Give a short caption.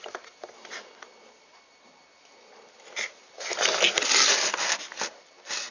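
Cardboard box and tray being handled: rubbing and scraping of cardboard as a boxed microinverter is lifted and tilted.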